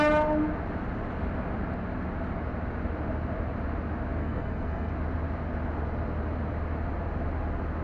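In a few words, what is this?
train horn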